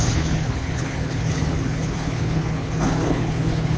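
Steady mechanical hum with a constant low tone over an even hiss, unchanging throughout.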